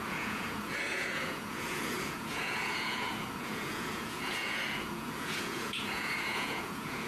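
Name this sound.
breathing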